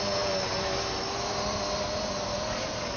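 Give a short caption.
Quadcopter motors and propellers buzzing in flight, the pitch wavering up and down as the motors speed up and slow down to hold it steady.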